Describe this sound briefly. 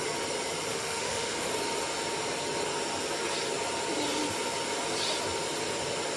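Dyson ball upright vacuum cleaner running steadily on carpet.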